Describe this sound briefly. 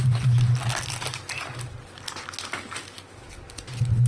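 A foil trading-card pack wrapper being torn open and crinkled by hand.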